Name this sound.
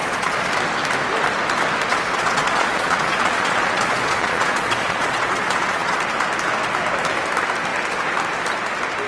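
applause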